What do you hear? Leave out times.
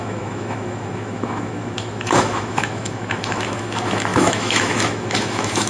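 Cardboard shipping box being opened by hand: faint rustling and crinkling of the flaps and packing tape, with small scrapes as a Swiss Army knife blade cuts along the tape.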